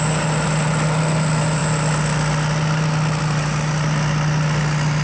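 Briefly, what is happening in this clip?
Steady motor noise: a constant low hum under a thin high whine that drifts slightly in pitch.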